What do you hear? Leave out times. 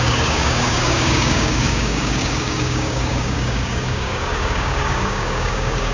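Road traffic on wet streets.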